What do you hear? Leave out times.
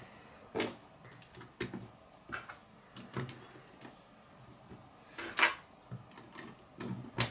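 K'nex plastic rods and connectors being handled and snapped together: irregular clicks and short rattles, with a few sharper, louder snaps.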